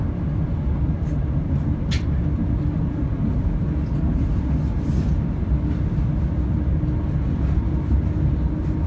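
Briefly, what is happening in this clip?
Cabin noise inside a moving Class 170 Turbostar diesel multiple unit: the steady low rumble of the diesel engine and the wheels running on the track.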